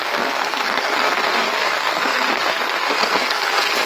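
Heavy rain falling steadily, an even hiss of rain on the ground and vegetation.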